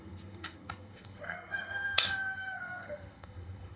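A rooster crowing once in the background, a single pitched call of about a second and a half that sags a little at its end. Over it come a few light clicks from the plastic body of an angle grinder being handled, the sharpest one in the middle of the crow.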